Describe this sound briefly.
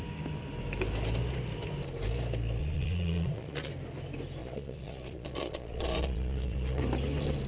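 Jeep Cherokee XJ engine revving up and falling back in repeated short bursts as the Jeep crawls over rock, with scraping and knocks from the tires and underbody on the rocks.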